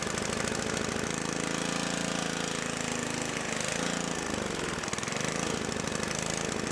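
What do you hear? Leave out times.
Ariens Sno-Thro snowblower's 5-horsepower Tecumseh engine running steadily at full throttle just after a cold start.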